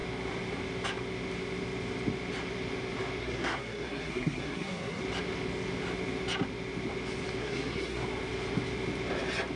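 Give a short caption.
Pen scratching and rubbing on a sheet of paper on a wooden tabletop as a map is drawn.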